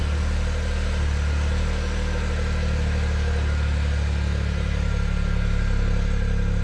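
Toyota GR Yaris's turbocharged 1.6-litre three-cylinder engine catching with a brief flare of revs, then settling into a steady idle.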